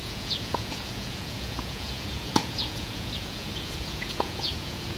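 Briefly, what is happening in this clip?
Tennis balls struck back and forth in a baseline rally on a hard court: sharp racket pops.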